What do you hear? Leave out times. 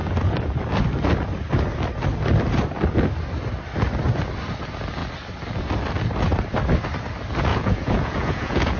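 Strong wind buffeting the microphone in loud, uneven gusts, over the running of a diesel cog railway locomotive as it pushes a passenger coach up the grade.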